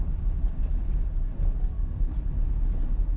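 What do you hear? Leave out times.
Steady low rumble of a 1994 Honda Civic EG's four-cylinder engine and tyres, heard from inside the cabin while driving at low city speed.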